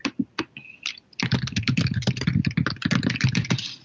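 Typing on a computer keyboard. A few separate key presses come first, then a fast, continuous run of keystrokes from about one and a half seconds in until just before the end.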